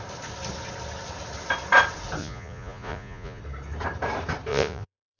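Light kitchen clatter: a few knocks and clinks of dishes, the sharpest about one and a half seconds in, over a faint steady hiss of oil in a frying pan. The sound drops out completely for a moment near the end.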